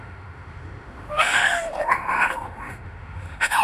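Dog giving two drawn-out howling yowls, each falling in pitch: one about one and a half seconds in, lasting about a second, and another starting near the end.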